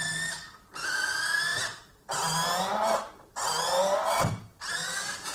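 Hobby servo motors (11 kg and 25 kg) in a 3D-printed robotic finger whining as they drive the finger's joints. The whine comes in about five separate bursts of roughly a second each, with short pauses between them, its pitch shifting slightly within each burst.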